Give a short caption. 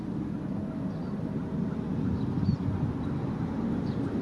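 Outdoor background.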